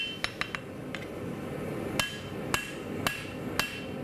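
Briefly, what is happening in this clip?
Hand hammer striking red-hot steel on an anvil, forging a knife blade.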